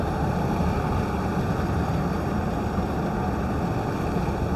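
Steady low rumble and hiss of a running car heard inside its cabin.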